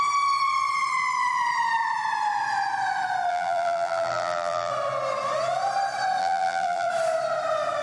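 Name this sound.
siren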